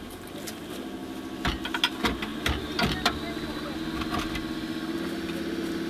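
A vehicle engine idling steadily, its hum growing firmer about five seconds in. Over it, a run of sharp metal clanks and knocks in the first half as the winch post is fitted at the towbar.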